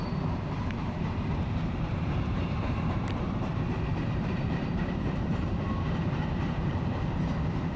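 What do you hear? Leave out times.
Freight cars of a woodchip train rolling past, a steady rumble with the wheels clacking over rail joints.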